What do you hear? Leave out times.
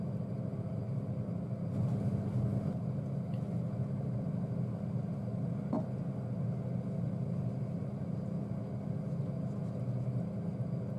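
Steady hum of an induction cooktop running under a saucepan of simmering curry.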